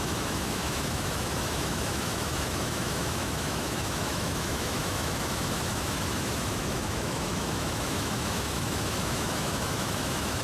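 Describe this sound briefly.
Waterfall in spate and the muddy, flooded river below it, rushing with a loud, unbroken roar of water; the falls and river are swollen with monsoon floodwater.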